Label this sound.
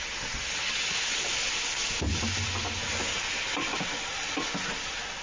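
cooking pot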